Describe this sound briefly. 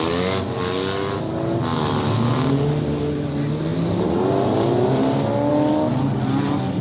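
Several demolition-derby car engines running and revving at once, their pitch rising and falling continuously as the cars accelerate and brake, with sharp knocks now and then.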